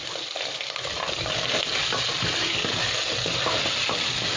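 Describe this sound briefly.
Pre-boiled beef pieces sizzling as they fry in hot oil with browned onions and whole spices, stirred with a wooden spoon.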